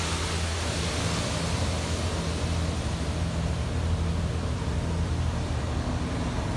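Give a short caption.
Class 37 diesel locomotives.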